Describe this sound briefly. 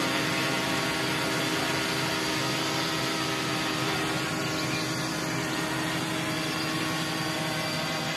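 Multirotor drone with Readytosky 930 kV brushless motors and 1045 propellers hovering: a steady hum of motors and propellers made of several held tones.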